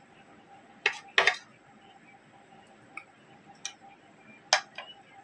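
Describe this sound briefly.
Metal spoon and fork clinking and scraping against a ceramic plate while eating.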